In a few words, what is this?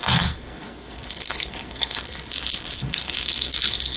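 croquette crust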